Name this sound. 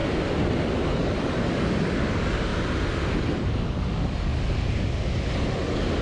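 ocean surf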